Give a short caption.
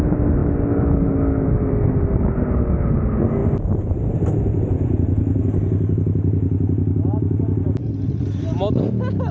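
Small sport motorcycle engine under way, its pitch rising and falling with throttle and gear changes, with wind rushing over the microphone.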